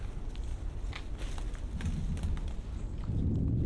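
Crackling of twigs and rustling of leaves, with footsteps on the forest floor, as people push through dense undergrowth. There are many short snaps throughout, over a steady low rumble that grows louder near the end.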